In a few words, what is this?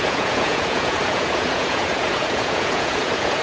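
rain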